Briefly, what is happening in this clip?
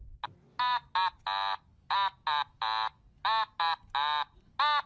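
A young kitten mewing over and over: about a dozen short, high-pitched cries, some rising and falling in pitch, after a brief burst of noise.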